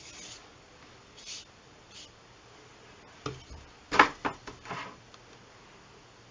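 A few soft swishes, then a cluster of knocks and scrapes from about three to four and a half seconds in, the loudest about three and a half seconds in: a watercolour brush being worked in the pans of a paint box.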